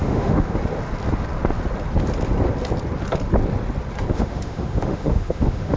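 Wind buffeting the microphone of a camera riding on a Catrike 700 recumbent trike at speed, over the rumble of its tyres on the road, with scattered light ticks.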